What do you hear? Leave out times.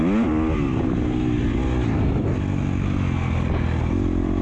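Husqvarna FC250's 250 cc four-stroke single-cylinder engine, heard from on the bike as it is ridden on a motocross track.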